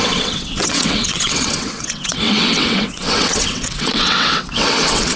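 Scraping, rustling and a few sharp knocks as a bass flops about while being held on a measuring board in a kayak, in short irregular bursts about once a second.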